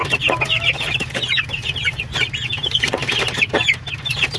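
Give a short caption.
Machete blade chopping feed on a wooden plank in quick, repeated knocks, with chickens clucking throughout.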